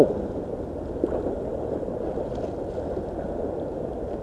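Sea waves washing against a rocky shore, a steady rushing noise. A short falling cry sounds right at the start.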